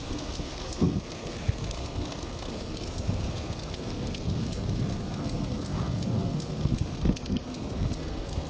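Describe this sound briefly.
Wind rushing over the microphone and bicycle tyres rolling on rough asphalt, with frequent small clicks and rattles from the moving bike.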